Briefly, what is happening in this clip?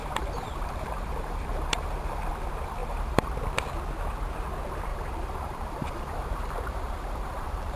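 Rainwater runoff flowing along a shallow stream channel: a steady rush of water.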